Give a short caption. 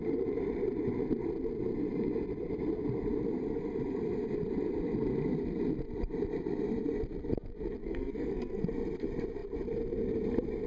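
Steady, muffled low rumble of water picked up by a waterproof camera's microphone held under water, with no distinct events.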